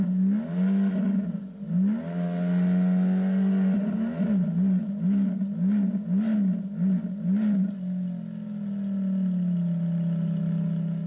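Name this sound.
car engine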